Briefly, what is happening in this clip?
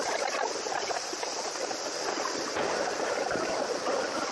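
Distant fireworks shells bursting as irregular sharp pops and crackles over a steady hiss of outdoor background noise. The recording is sped up, so the reports come quick and close together.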